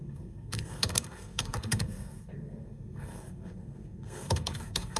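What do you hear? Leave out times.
Typing on a computer keyboard: quick runs of key clicks in two main bursts.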